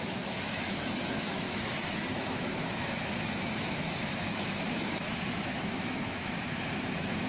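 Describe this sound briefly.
Freight train of flat wagons carrying new cars running steadily past, a continuous even noise of wheels on rail.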